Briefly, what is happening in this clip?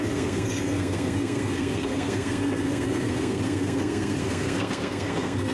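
Diesel engine of a Manitou TLB 845 backhoe loader running steadily under load as the backhoe arm digs and swings, with scattered short clanks and scrapes from the bucket in gravel.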